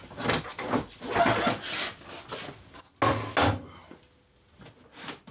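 Small wooden blocks being handled and set down on a wooden tabletop: a string of knocks and scrapes, the loudest two sharp knocks about three seconds in, then only faint handling.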